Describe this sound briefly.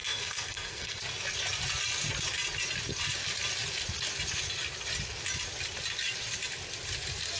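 Mule-drawn disc harrow being pulled through tilled soil: a dense, irregular run of clicks and rattles from the steel disc gang and the trace chains, over a low rumble.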